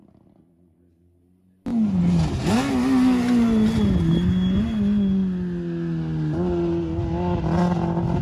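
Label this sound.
rally car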